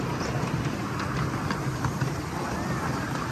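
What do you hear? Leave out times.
Ride-on miniature railway train running along its track, heard from a passenger car: a steady rumble of wheels on rail with scattered sharp clicks.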